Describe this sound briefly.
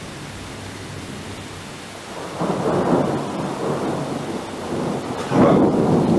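Thunder rumbling over steady rain.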